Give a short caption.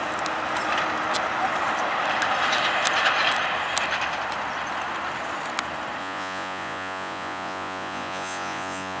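Steady outdoor rushing noise, loudest early on and slowly easing.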